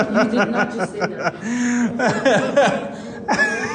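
People laughing: a quick run of short ha-ha bursts, a brief held note partway through, then more laughs that die down near the end.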